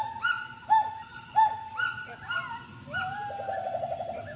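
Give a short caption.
Gibbon calling.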